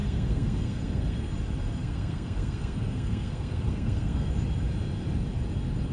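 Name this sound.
jet engine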